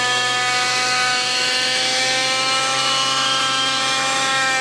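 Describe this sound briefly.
Benchtop thickness planer running with a steady whine.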